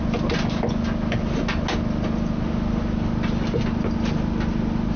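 Light clicks and scrapes of a wire coat hanger being poked around inside a small drilled hole in an RV ceiling, feeling for studs and wiring, a few sharp ticks about a second apart over a steady low hum.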